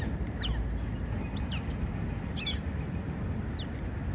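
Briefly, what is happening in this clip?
Smooth-coated otters chirping.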